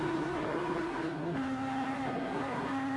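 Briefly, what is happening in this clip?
BMW E36 race car's engine at full throttle, heard from inside the cabin.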